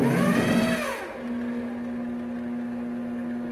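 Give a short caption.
Grizzly G0765 mini-lathe converted to CNC, running with a steady whine.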